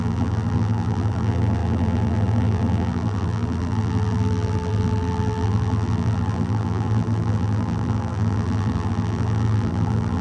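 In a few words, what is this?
machine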